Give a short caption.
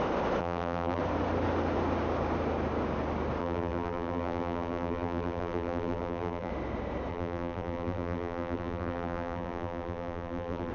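2016 Honda Africa Twin DCT's parallel-twin engine running at road speed, mixed with heavy wind noise on the microphone. The whole sound eases off gradually as the bike slows.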